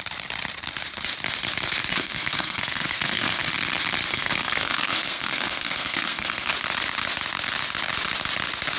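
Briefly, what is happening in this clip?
Ground firework fountains spraying sparks: a loud, steady hiss packed with rapid crackles.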